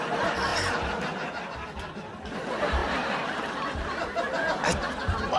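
Studio audience laughing and cheering, with a few dull low thuds.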